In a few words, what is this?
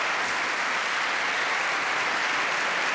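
applause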